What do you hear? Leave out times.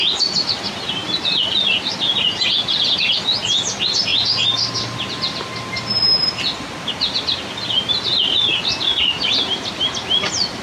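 Songbirds chirping and singing in quick runs of high notes, several birds at once, with a break of a few notes now and then.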